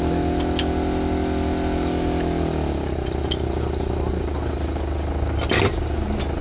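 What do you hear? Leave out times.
Hand tools and small metal engine parts clicking and clinking on a work bench as a model helicopter glow engine is taken apart, in scattered sharp clicks.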